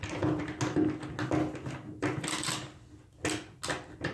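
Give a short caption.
Hand screwdriver turning a stopper screw into a metal bathtub drain: a long run of irregular small clicks and scrapes as the screw is driven in.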